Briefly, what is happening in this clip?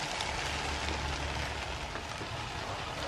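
Morning glory stir-frying in a hot wok: a steady sizzle, with a few short knocks of the wooden spatula against the pan.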